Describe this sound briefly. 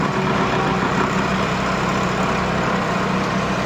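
HUDDIG tool carrier's diesel engine running under load as it pulls a cable plough through the verge, a steady noisy rumble.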